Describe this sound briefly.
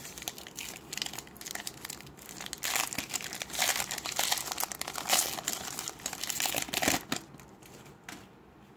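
Foil wrapper of a Topps WWE trading card pack crinkling and tearing as it is ripped open by hand.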